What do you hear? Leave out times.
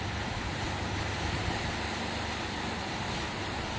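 Fast tidal current rushing and churning through a narrow rocky channel, a steady roar of moving water.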